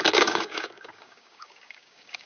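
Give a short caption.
Water splashing and sloshing in a plastic tub as small toy cars are moved through it by hand.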